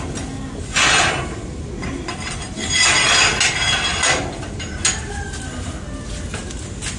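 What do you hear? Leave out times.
Steel reinforcing bar being bent into stirrups with a hand bending bar on a bench jig.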